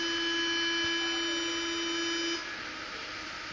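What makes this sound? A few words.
train doors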